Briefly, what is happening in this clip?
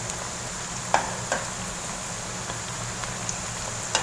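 Tofu fritters frying in hot oil in a nonstick wok, with a steady sizzling hiss. A few sharp clicks come as a slotted spatula knocks against the pan while moving the fritters.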